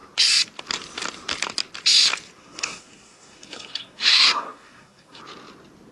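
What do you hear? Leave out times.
Fly reel clicking rapidly and unevenly, with four short buzzing runs of its click drag as a hooked fish pulls line.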